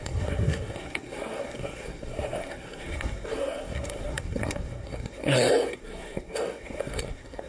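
Mountain bike rolling slowly over rocky ground, with scattered sharp clicks and knocks from the bike and a low rumble. A short loud rush of noise comes about five and a half seconds in.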